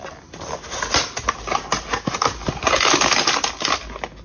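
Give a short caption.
Small cardboard blind box being torn open by hand: a run of sharp clicks as the tear strip rips and the flaps are pulled.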